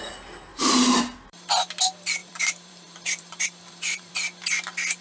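A short hiss from an aerosol spray can with an extension straw, lasting about half a second, about a second in. Then a run of short, sharp clicks and taps of hand tools, two or three a second, over a steady low hum.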